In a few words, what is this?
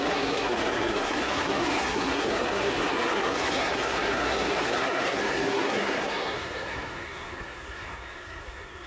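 freight train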